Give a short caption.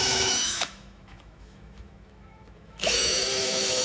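Cordless drill boring angled 45-degree holes into a wooden chair frame, its motor running at a steady pitch in three runs.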